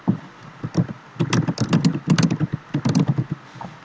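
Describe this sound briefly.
Typing on a computer keyboard.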